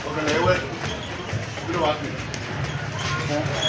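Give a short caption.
Scattered thuds from boxers sparring in a ring, under background voices of onlookers.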